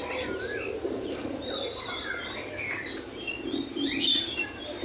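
Small birds chirping and twittering in many short, varied calls, over a steady high-pitched whine.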